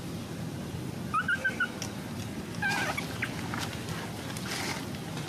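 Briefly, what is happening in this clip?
Scattered short, high chirps and clicks, singly or in quick clusters, over a faint steady hiss.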